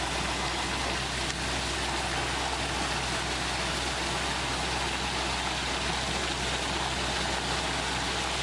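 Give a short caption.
Concrete mixer truck's diesel engine running steadily to turn the drum during discharge, with a dense steady rushing from wet concrete sliding down the chute.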